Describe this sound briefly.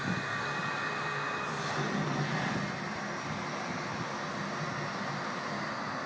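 Heat gun running, its fan blowing with a steady hiss.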